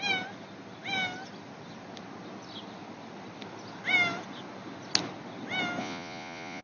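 A cat stranded high on a fence post meowing four times, each meow a drawn-out call that rises and then falls in pitch. There is a single sharp click about five seconds in, and the sound cuts off suddenly near the end.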